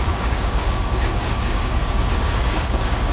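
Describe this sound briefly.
Blue coloured pencil scratching across A4 paper in many short, quick strokes, over a faint steady electrical hum.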